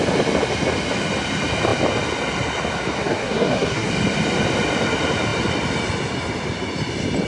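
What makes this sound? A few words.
train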